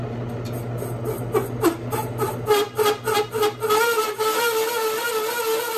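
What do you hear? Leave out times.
Bench mill spindle driving a hole saw through an aluminium plate.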